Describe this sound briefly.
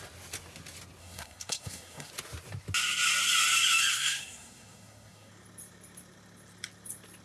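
Knocks, thunks and rustling of things being handled in the back of a car, with keys jangling and doors thudding.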